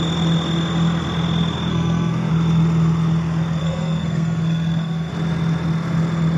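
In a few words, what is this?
road roller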